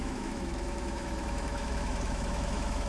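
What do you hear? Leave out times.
Honda four-stroke outboard motor running close up, its note shifting a couple of times as the throttle changes.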